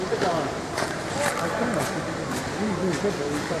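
Background chatter: several people talking at once, none of it clear words, with a few faint clicks.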